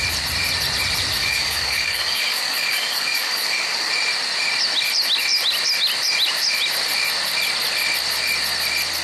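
A chorus of crickets and other insects: a steady high trill under a regular pulsing chirp about two or three times a second. About four and a half seconds in, a flurry of quick high chirps joins it.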